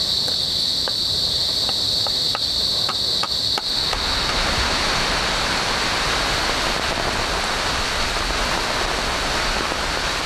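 A spoon tapping and scraping chopped garlic out of a small bowl into a camp pot: a string of light clicks over a steady high insect drone. About three and a half seconds in this gives way abruptly to heavy rain pouring down on the forest, a dense, even hiss.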